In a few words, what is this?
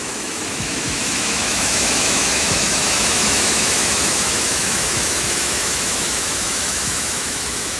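weir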